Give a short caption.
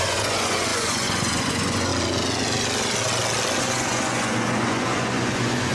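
Tractor diesel engines running as tractors drive past, with a sweeping rush as one passes close.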